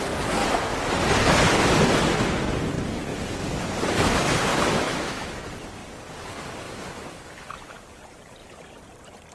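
Ocean surf sound, waves washing in as a few swells of hiss, then fading away over the second half.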